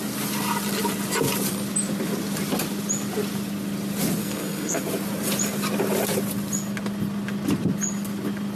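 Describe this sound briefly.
Nissan Navara's engine running steadily at low speed, heard from inside the cab as the truck crawls along a rough bush track, with a few sharp knocks and rattles from the body and suspension over bumps.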